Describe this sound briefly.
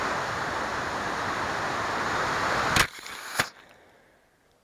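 Estes C6-4 model rocket motor igniting with a sudden loud rushing hiss, heard from on board the rocket.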